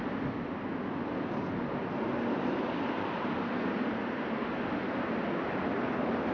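Steady outdoor street noise, an even hiss with road traffic, and no distinct events.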